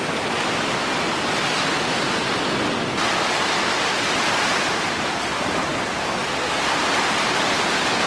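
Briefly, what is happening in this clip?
Ocean surf breaking and washing up the shore close by: a steady rushing hiss that swells and eases slightly as the waves come in.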